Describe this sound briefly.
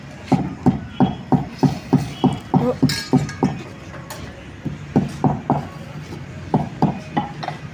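Wooden pestle pounding spices in a clay mortar.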